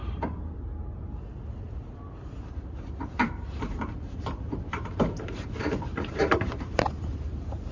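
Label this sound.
tool handling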